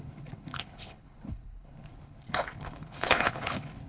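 Clear plastic shrink-wrap on a phone box being slit with a knife and peeled off. A couple of faint ticks come first, then loud crinkling and tearing in bursts from a little past halfway.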